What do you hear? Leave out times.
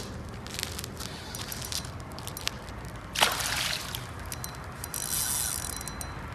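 Spinning reel being cranked to retrieve line, a quiet mechanical whirring with a few sharper clicks scattered through it.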